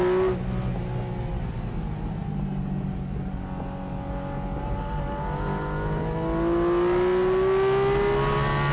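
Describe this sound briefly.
Car engine heard from inside the cabin at speed on a race track, accelerating hard with its pitch rising.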